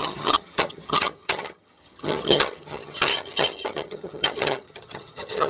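Steel parts of a homemade crankshaft sprocket puller being taken apart: a series of irregular metallic clinks and knocks, with scraping as the threaded screw and pipe pieces rub against each other.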